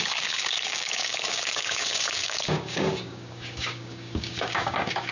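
Fries sizzling in the hot oil of an electric deep fryer, a loud, steady frying hiss for about three and a half seconds. Then a knock, and near the end a run of clicks and rattles as the wire fry basket is tipped out onto a tray.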